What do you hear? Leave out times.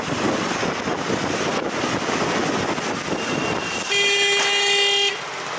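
Road noise from a motor scooter riding in city traffic.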